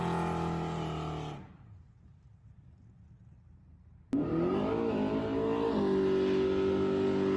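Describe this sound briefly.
A string of burnouts cut one after another: car engines revving hard and holding high while the rear tyres spin on the pavement. First a green Dodge Challenger towing a small trailer, later a rusty old Ford pickup. Each clip cuts off abruptly.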